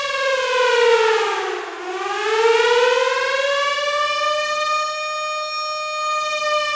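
Air-raid siren wailing, a single tone with many overtones. It falls to its lowest pitch about one and a half seconds in, climbs back up and holds high, then starts to fall again near the end.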